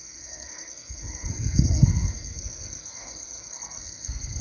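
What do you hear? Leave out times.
Steady high-pitched insect chorus with a fine, rapid pulse.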